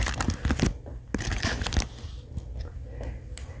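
Irregular crunching and rustling clicks, thickest in the first two seconds and then sparse, with a single sharp click near the end.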